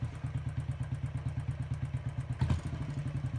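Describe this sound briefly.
Royal Enfield Thunderbird's air-cooled single-cylinder engine idling just after starting, with a fast, even beat of firing pulses.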